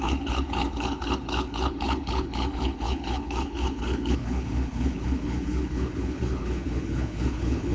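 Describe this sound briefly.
Cammed GMC Sierra V8 with a BTR stage 4 cam idling through a Corsa Extreme equal-length exhaust with no resonators.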